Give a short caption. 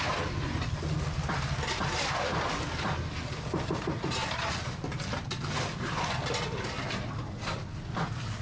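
Shovels scraping and knocking through sand, gravel and cement as concrete is mixed by hand, with an engine running steadily underneath.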